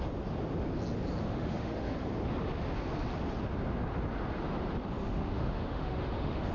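Strong wind blowing on the microphone over heavy surf breaking on rocks: a loud, steady rumbling noise.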